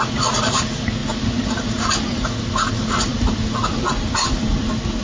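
Broad nib of an Otto Hutt Design 08 fountain pen scratching faintly across paper in short, separate strokes as a signature is written quickly. The sharpest stroke comes a little over four seconds in.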